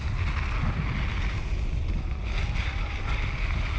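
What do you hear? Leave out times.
Wind buffeting the microphone of a mountain bike's on-board camera on a fast descent, over the steady rush of knobby tyres rolling on a dry dirt trail, with a few sharp knocks from the bike over bumps.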